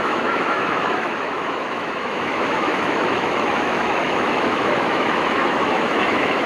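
Steady rush of churning, splashing water in a water-park pool.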